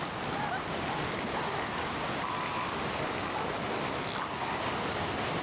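Steady wash of ocean surf breaking on the beach, with a few faint short calls over it.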